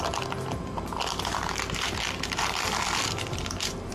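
A paper sheet rustling and crinkling as it is handled, with scattered light clicks.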